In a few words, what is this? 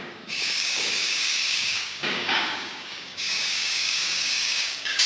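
spray can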